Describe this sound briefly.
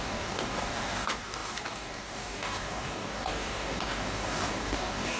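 A plastic sheet being bent by gloved hands around a wooden board held in a bench vise: about half a dozen short, sharp clicks and taps of the plastic and gloves against the board and vise, spread unevenly, over a steady hiss.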